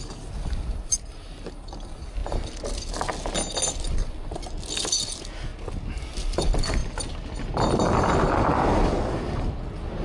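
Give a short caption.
Heavy steel tow chain clinking and rattling as it is picked up and carried, the links knocking together in many short clinks.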